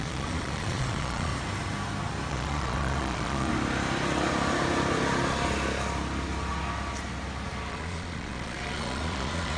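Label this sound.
engine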